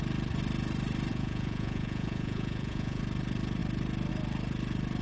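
Generac iQ2000 inverter generator's small single-cylinder four-stroke engine running steadily with no load in economy mode, just switched down from standard and settling at its low economy speed.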